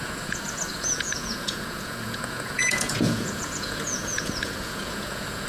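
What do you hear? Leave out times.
Panasonic microwave/combination oven being set: its rotary control dial clicks as it is turned.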